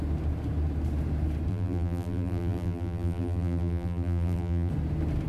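A vehicle driving at steady speed: a continuous low engine and road drone with no breaks or changes.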